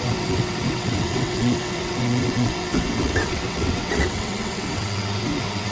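Voron V0.1 3D printer printing: its stepper motors sing in short tones that jump in pitch every fraction of a second as the toolhead moves, turning to longer, steadier tones in the last couple of seconds, over the steady hiss of the cooling fans.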